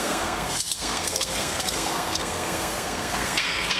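Steady room noise with a few light metallic clinks.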